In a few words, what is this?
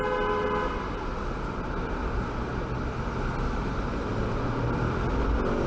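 car horn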